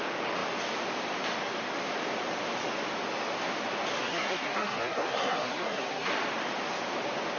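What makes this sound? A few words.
room noise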